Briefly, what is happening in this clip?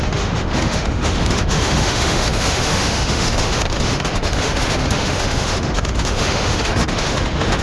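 Extreme mountain wind, around 140 km/h, buffeting the microphone with a loud, continuous rumble and irregular gust blasts.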